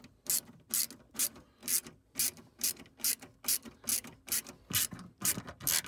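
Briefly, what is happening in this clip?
Socket ratchet wrench clicking as it turns 7 mm bolts into a plastic lower dash panel.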